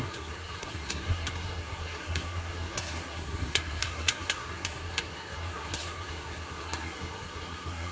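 Steady low hum of a running air conditioner, with light clinks of a metal spoon against a bowl, several close together about three and a half seconds in.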